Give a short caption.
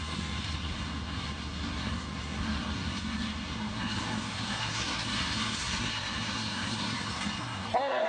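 CSX diesel freight locomotives passing close by, their engines running with a loud, steady low drone.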